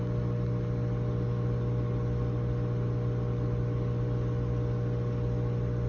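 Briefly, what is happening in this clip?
Aquarium pump running, a low steady hum that does not change.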